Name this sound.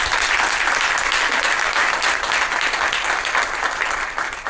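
applause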